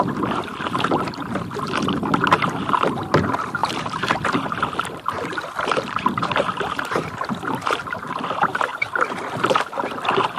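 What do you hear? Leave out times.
Water splashing and lapping against a kayak's hull as it moves across a lake, steady throughout, with many small clicks and knocks.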